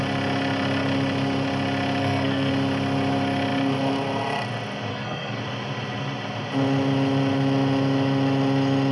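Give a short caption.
Sharp knee mill running, its spindle driving an endmill that cuts a 5-degree angle on the side of a small metal clamp block: a steady machine hum with several held tones.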